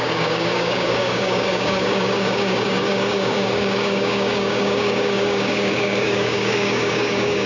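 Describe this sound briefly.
Nutri-Blast personal blender motor switching on and running steadily as its cup is pressed down, its blades chopping banana and fruit into a smoothie.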